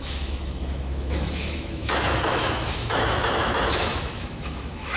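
Table tennis rally: the celluloid ball clicking off the table and the rubber paddles, starting about two seconds in, with hits coming roughly twice a second.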